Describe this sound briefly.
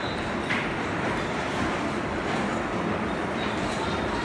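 Electric bumper cars running around the rink: a steady, loud rolling rumble of wheels and motors on the floor, with a few light knocks.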